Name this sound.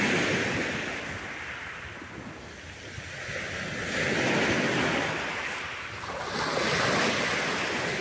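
sea waves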